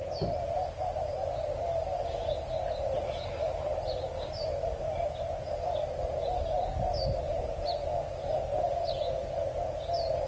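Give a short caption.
Riverside ambience.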